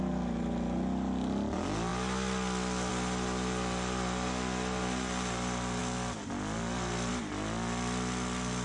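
Can-Am Outlander XMR 1000's V-twin engine through its Big Gun exhaust, heard from the machine itself: it runs low at first, revs up sharply about one and a half seconds in and holds steady high revs, eases off briefly twice, then drops back near the end.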